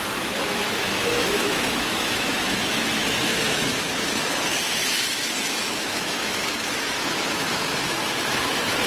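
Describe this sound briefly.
Model railway trains running on the layout close to the microphone: a steady rattling rush of wheels and motors on the track.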